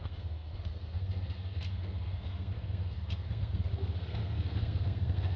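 A steady low engine rumble, holding one pitch throughout, with a few faint light ticks over it.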